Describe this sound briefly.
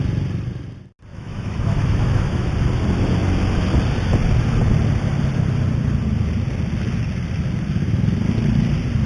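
Motorcycle being ridden in slow traffic: a steady low rumble of its engine and road noise.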